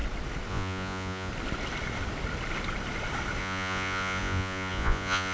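Water rushing and splashing along the hulls of a Hobie trimaran sailing kayak under sail, a steady hiss, with a single sharp knock about four and a half seconds in.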